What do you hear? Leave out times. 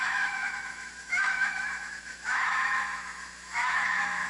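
Recorded red fox screams played through a phone's speaker.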